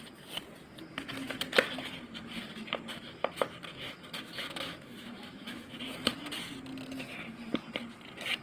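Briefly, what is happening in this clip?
Sheet of paper rustling and crackling as it is creased, folded and pressed into shape by hand, with many short, irregular sharp crackles.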